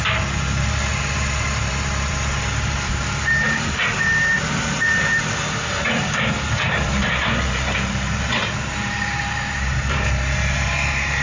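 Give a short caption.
Komatsu PC160LC hydraulic excavator's diesel engine running steadily under load while it digs, with several bursts of clanking and scraping as the bucket bites into rocky soil.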